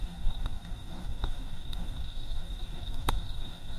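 A cricket trilling steadily on one high, unbroken note, with a few faint clicks over a low rumble of wind on the microphone.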